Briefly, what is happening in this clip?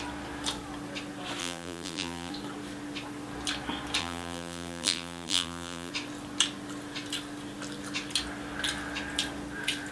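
Close-miked eating of egg curry and fried rice by hand: many short, sharp, wet mouth clicks and smacks of chewing, irregularly spaced, over a steady low hum.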